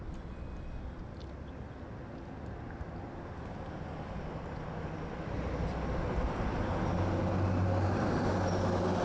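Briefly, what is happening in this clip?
Road traffic.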